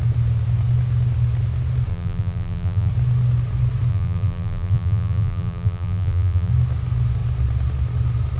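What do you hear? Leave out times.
Off-road 4x4's engine running steadily at low revs: an even, low rumble with no revving.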